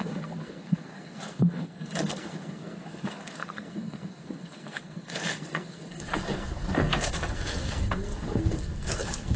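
Small fishing boat on choppy water: scattered knocks and clicks against the hull, the loudest a single sharp knock about one and a half seconds in. A low rumble comes in about six seconds in.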